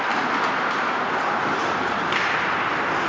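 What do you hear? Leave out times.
Ice hockey play in a rink: a steady rush of skates scraping the ice.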